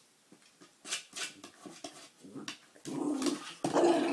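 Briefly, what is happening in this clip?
Poodle puppy growling and grumbling at a pig ear treat, in several short bouts.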